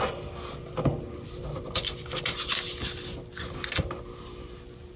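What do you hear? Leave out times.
Sheet of origami paper being folded by hand: the paper slides and rustles on the table, with short sharp crackles each time a crease is pressed and run down with the fingers.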